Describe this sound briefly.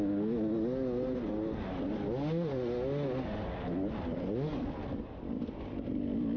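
Enduro motorcycle engine under hard riding, its pitch rising and falling over and over as the throttle opens and closes on a rough dirt trail, heard close up from the rider's helmet camera.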